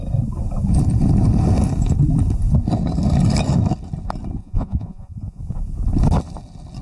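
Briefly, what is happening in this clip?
Muffled rumble of creek water heard through a camera held underwater.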